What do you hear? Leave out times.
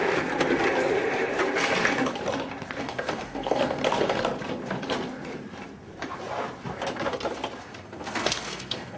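Wheeled office chair rolling fast, its casters rattling and clattering over the floor.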